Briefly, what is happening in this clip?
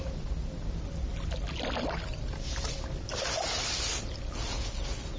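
Hooked tilapia splashing at the water's surface as it is reeled in and lifted out: a few short, faint splashes.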